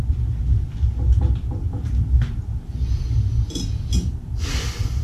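Handling sounds: a scatter of small clicks and taps, sharper clicks just before four seconds in, then a short rustle as a brass tub spout is picked up, over a steady low rumble.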